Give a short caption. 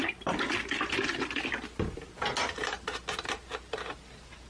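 Plastic cling film crinkling and rustling in several bursts as a tortilla wrap is rolled up tightly in it.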